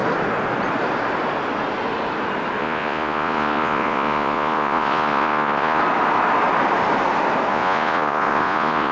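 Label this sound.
jet airliner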